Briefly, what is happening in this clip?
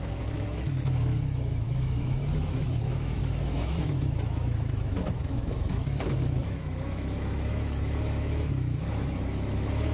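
Off-road buggy engine running steadily under way.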